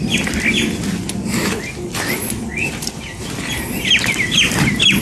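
Bird calls: a run of short chirps that fall in pitch, loudest and closest together near the end.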